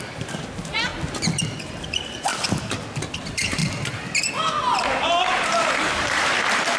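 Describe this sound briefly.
Badminton rally.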